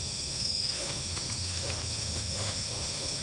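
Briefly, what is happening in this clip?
Night chorus of crickets chirring steadily.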